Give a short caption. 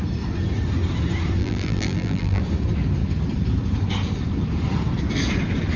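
Freight cars rolling past on a curved track, a steady low rumble of wheels on rail that grows slowly louder.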